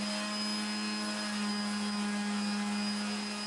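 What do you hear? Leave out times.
Hilti WFO 280 belt sander running at a steady pitch, a wooden knife handle held on its moving belt being sanded smooth.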